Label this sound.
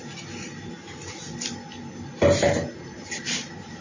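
kitchenware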